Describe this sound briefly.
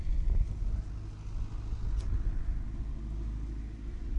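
Bicycle riding noise.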